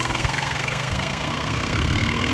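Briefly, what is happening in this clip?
ATV engine revving as the quad pulls away.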